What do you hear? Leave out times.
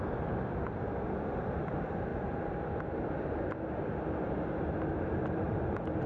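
Steady jet-aircraft engine noise at an airport apron, with faint whining tones that drift slowly in pitch.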